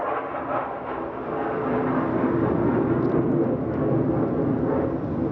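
Airplane passing, a loud steady drone.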